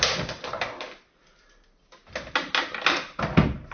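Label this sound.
parts clattering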